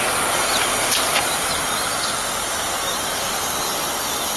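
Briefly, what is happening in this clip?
Steady outdoor background noise.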